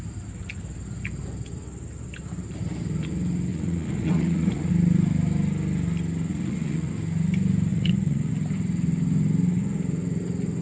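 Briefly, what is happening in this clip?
Close eating sounds.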